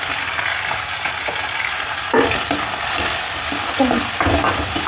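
Vegetables sizzling as they fry in hot oil in a metal kadhai, with a plastic spatula scraping and knocking against the pan as they are stirred: a stroke about two seconds in and a run of strokes near the end.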